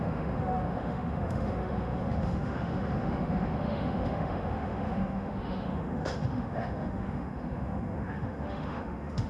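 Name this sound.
cricket bat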